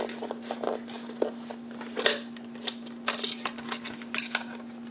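Irregular light clicks and knocks as the opened plastic housing of a portable jump starter and its wiring are handled, over a steady hum.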